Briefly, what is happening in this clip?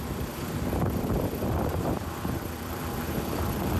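Helicopter flying low overhead, its rotor and engine loud and steady.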